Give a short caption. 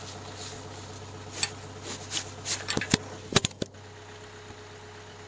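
Excavator engine idling steadily.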